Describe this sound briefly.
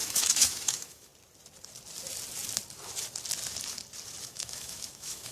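Dry twigs, small branches and leaf litter rustling and crackling as someone pushes through undergrowth.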